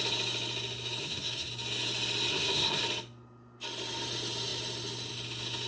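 Central Machinery 10 x 18 inch mini wood lathe running with a steady motor hum while a hand-held turning tool cuts a spinning wood blank, throwing off shavings. The cutting noise is loud and continuous, breaks off for about half a second around three seconds in as the tool lifts, then resumes.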